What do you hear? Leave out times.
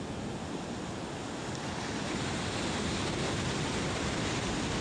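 Ocean surf washing onto a beach, a steady rushing noise with wind on the microphone.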